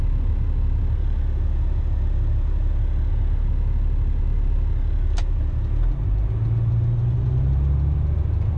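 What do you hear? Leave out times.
Western Star tipper truck's diesel engine heard from inside the cab: a steady low idle.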